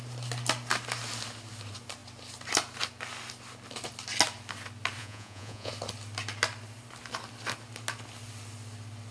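A deck of tarot cards being shuffled and handled by hand: soft, irregular card rustles and sharp little clicks. A low, steady hum runs underneath.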